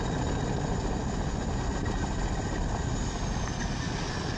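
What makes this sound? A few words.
helicopter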